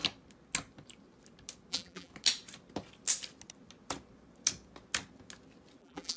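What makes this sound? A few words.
slime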